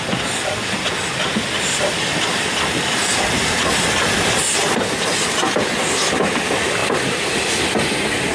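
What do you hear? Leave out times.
Steam locomotive.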